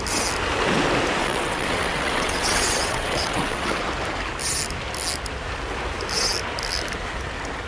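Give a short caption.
Small waves washing and breaking over shoreline rocks, swelling and ebbing, with wind buffeting the microphone.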